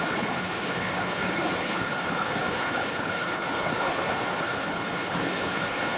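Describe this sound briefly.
Steady hum of a Scotchman hydraulic ironworker running, with a constant low drone and a high whine.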